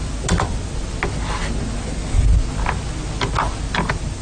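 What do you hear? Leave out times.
Computer keyboard being typed on.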